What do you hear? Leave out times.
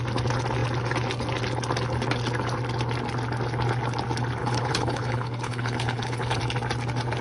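Sinigang shrimp broth boiling in a pan, bubbling steadily, with a few sharp clicks of a metal ladle against the pan over a steady low hum.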